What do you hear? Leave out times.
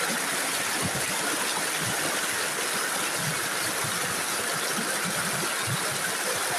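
A rocky stream's rapids rushing over and between boulders.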